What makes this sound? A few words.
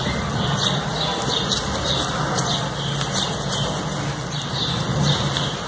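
bird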